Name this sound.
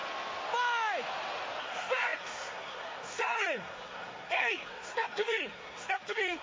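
referee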